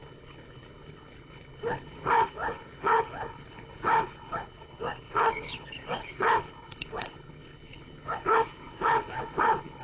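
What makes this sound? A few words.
dog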